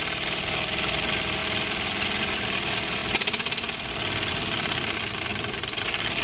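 A 1926 Bowman 234 O-gauge live steam locomotive running steadily under steam. Its oscillating cylinders give a fast, even beat with hissing steam. There is a single sharp click just before three and a half seconds in.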